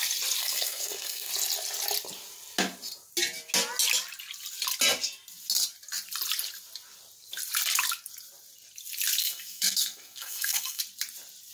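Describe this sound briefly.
Seeraga samba rice being washed by hand in a steel vessel: water sloshing and splashing as the grains are stirred.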